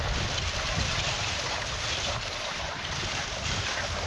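Dogsled runners sliding over the snow trail with a steady rushing hiss, mixed with wind buffeting the microphone in a rough low rumble.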